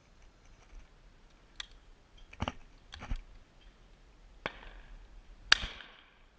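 A single shot from a 20-gauge Rizzini BR-550 side-by-side shotgun about five and a half seconds in: a sharp crack with a short ringing tail. A few shorter knocks and a click come before it.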